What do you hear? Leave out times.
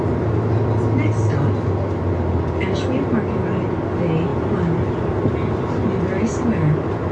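Cabin noise of a transit bus driving at speed: a steady drone from the engine and drivetrain with rumble from the tyres on the road.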